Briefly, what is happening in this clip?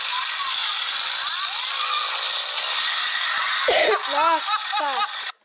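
Indistinct voices calling out over a constant loud rushing noise, in a harsh, low-quality recording.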